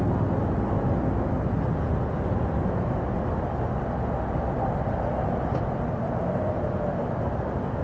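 Steady motor vehicle noise with no distinct events.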